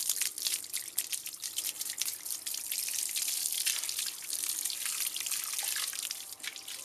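Water from a garden hose spraying and splashing onto wet brick paving and a dog, a steady, busy spatter.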